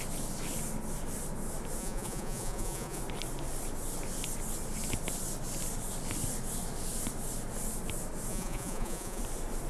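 A hand rubbing back and forth across an interactive whiteboard's screen to wipe off pen annotations: quick repeated hissing strokes, about three a second, with a few light ticks.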